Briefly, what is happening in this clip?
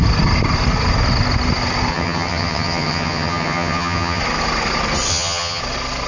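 A Scania R450's 13-litre straight-six diesel idling steadily.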